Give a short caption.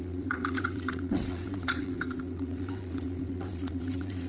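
Steady hum of the Volvo 7900 Hybrid bus interior, with a few sharp clicks and knocks from a passenger seatbelt buckle and strap being handled.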